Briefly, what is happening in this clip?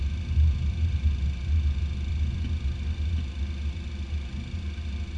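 Cabin sound of a Cessna Citation X taxiing, with its Rolls-Royce AE3007 turbofans at idle.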